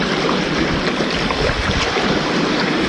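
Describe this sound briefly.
Sea water sloshing and splashing around a kayak in choppy water.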